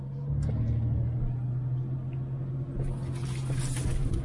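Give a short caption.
Vehicle engine running with a steady low hum and rumble while being driven off-road.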